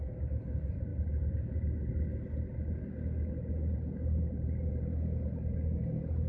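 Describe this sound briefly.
Steady engine drone over a low rumble.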